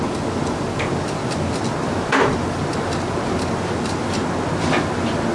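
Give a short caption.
Light, irregular clicks and taps from handling a liquid eyeliner pen at the face.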